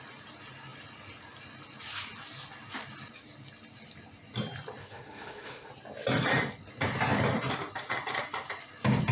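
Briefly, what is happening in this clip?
Kitchen cookware sounds: a wooden spatula stirring and scraping in a frying pan of thick sauce, with clattering knocks of metal pots and pans.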